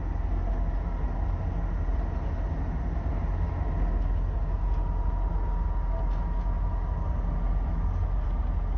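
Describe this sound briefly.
Elevator car travelling: a loud, steady low rumble with a few steady whining tones over it, unchanging throughout.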